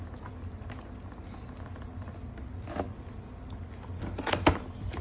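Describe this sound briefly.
Cardboard toy box being handled and shifted: light taps, scrapes and clicks, with a louder knock or two late on, over a steady low hum.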